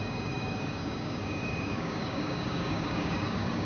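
Air bubble film making machine running: a steady, even mechanical noise with a thin high whine over it.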